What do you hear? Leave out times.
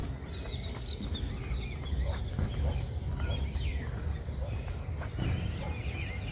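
Birds calling.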